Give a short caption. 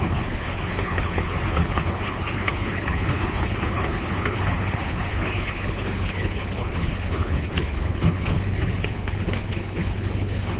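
Steady drone of a large engine running at a constant speed, with a strong low hum and a few sharp clicks.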